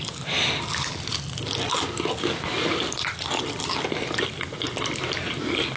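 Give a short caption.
Close-miked eating sounds: biting into and chewing breaded fried chicken fingers, with many small crunches.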